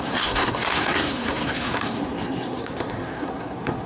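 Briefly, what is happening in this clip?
Thin plastic nursery pots and heuchera leaves rustling and crackling as one potted plant is put down and another picked up.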